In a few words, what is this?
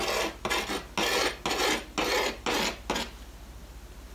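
scoring tool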